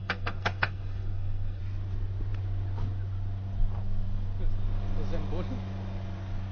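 A vehicle engine idling nearby with a steady low hum. A quick run of four or five sharp clicks comes about half a second in. The hum stops abruptly near the end.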